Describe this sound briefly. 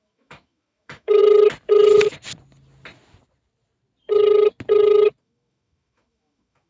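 Telephone ringback tone of an outgoing call.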